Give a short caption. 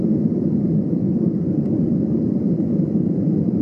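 Airbus A320's jet engines at takeoff thrust, heard from inside the cabin over the wing: a steady, deep noise as the airliner lifts off and climbs.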